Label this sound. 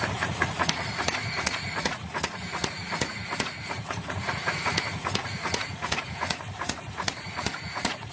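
power hammer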